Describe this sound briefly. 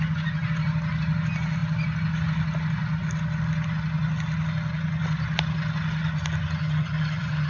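John Deere tractor's diesel engine running steadily under load while planting cotton, a low hum that slowly fades as the tractor pulls away across the field.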